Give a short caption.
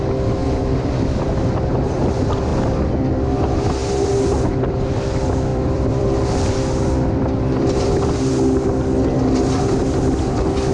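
A center-console motorboat under way at speed: the engine drones steadily under wind rumbling on the microphone.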